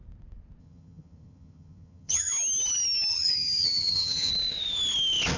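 Ground whistler firework going off: a few faint crackles, then a loud, shrill whistle about one and a half seconds in that slides slowly down in pitch for about three seconds and cuts off suddenly.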